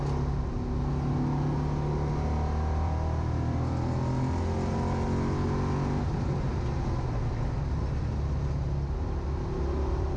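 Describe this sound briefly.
1967 Mustang's swapped-in 5.0-litre V8 pulling hard on a track lap, heard from inside the cabin: the revs climb and fall again and again as it accelerates and slows through corners.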